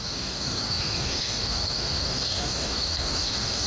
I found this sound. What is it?
Rural Vermont Morning
Taken using Voice Record Pro on an iPhone 11 Pro. Early morning, late summer day in a bucolic Vermont countryside.
ambience, ambient, field, meadow, morning, quiet, recording, soundscape, still